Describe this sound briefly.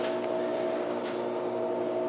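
A steady mechanical hum made of several fixed tones.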